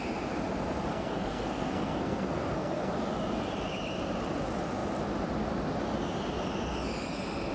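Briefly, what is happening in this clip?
Racing go-karts running laps on an indoor concrete track, a loud steady engine din inside a large hall.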